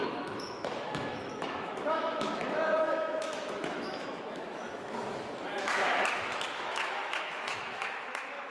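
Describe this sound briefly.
A basketball bouncing and players moving on a hardwood gym floor, with voices calling out across the echoing gym.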